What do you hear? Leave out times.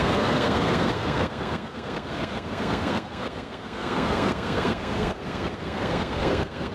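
Chest-to-head-high typhoon swell breaking on the beach.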